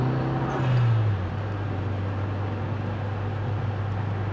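Mitsubishi Lancer Evolution IV's turbocharged four-cylinder engine heard inside the cabin at low revs, pulling with a short rise in pitch in the first second or so, then settling to a steady low drone under road and rain noise.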